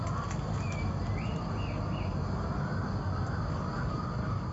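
Outdoor ambience: a steady insect drone with a few short bird chirps a little after half a second in, over a steady low rumble.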